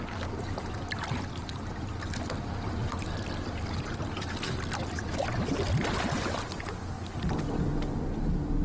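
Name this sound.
water splashing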